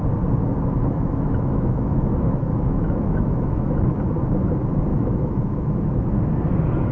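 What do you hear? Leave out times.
1979 Ford Mustang's engine and road noise heard from inside the cabin while driving.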